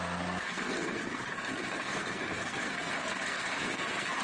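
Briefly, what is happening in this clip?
Small tractor's diesel engine running steadily.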